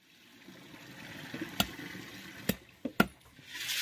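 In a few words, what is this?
knife chopping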